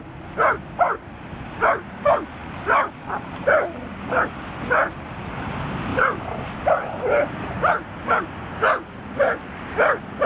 Sound effects > Animals
3 dogs playing together in the park barking loudly. Background traffic noises. A sound track from a short video shot by me with iphone 6.